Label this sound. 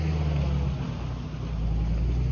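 car engine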